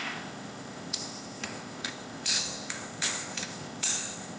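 A metal spoon clinking and scraping against a small bowl as condensed milk is spooned out into a glass mug: a series of sharp, irregular clinks.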